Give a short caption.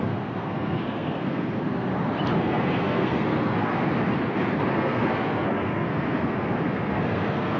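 Steady rushing of wind buffeting the microphone, mixed with ocean surf.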